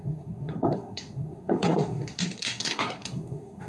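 Mahjong-style game tiles clacking against each other and the table as the played tiles are gathered up, in several short clattering runs: about a second in, around two seconds, and near three seconds.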